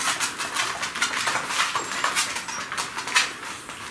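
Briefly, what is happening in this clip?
Two Jack Russell terrier puppies play-fighting on a hard floor: claws and paws clicking and scuffling in quick, irregular taps.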